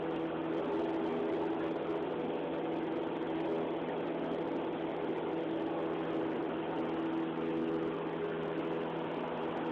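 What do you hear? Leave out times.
Light aircraft's piston engine and propeller running at takeoff power, heard from inside the cabin.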